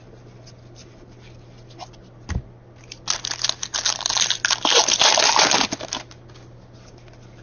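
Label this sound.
card pack wrapper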